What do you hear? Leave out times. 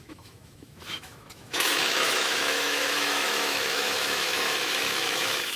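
Electric jigsaw running and cutting through a wooden board.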